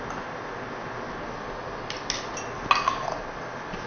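A few light clinks and knocks of bar tools and containers handled on a steel counter, grouped in the second half, the loudest just before three seconds in with a short ring.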